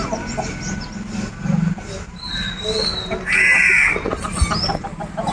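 A crow caws once, a short harsh call about three seconds in, with a thin high bird whistle shortly before it.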